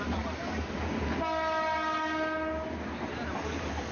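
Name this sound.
train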